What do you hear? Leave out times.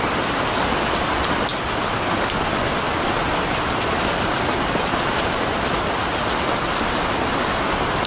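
Steady gentle rain falling: an even hiss with many small drop ticks scattered through it.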